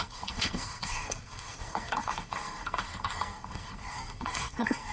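Hand screwdriver turning screws into a TV stand leg: faint, irregular clicks and scrapes of the driver tip in the screw head.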